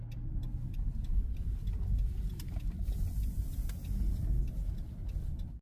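A van's engine and road noise from inside the cabin as it slows and pulls over to the curb, with the turn signal clicking about three times a second. The sound cuts off suddenly near the end.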